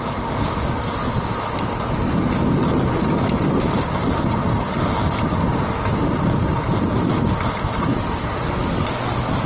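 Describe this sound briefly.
Wind buffeting the microphone of a handlebar-mounted GoPro on a moving bicycle, a loud, gusting low rumble with road noise underneath.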